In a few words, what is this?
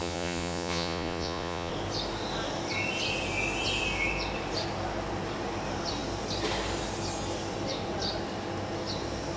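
bird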